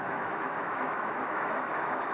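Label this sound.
steam whistle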